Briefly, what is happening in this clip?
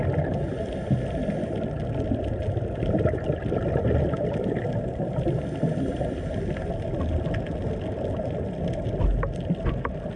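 Muffled underwater noise picked up by a diver's camera on a reef: a steady low rushing of water with a few faint clicks.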